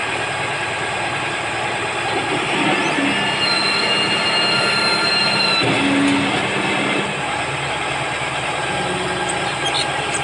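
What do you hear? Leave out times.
Lovol backhoe loader's diesel engine running steadily, with brief high squeals and a few sharp knocks as its backhoe arm and bucket are moved.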